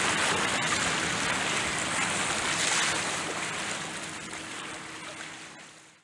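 Choppy sea water and wind on the microphone, with a faint steady low hum underneath. The sound fades out over the last couple of seconds and cuts to silence.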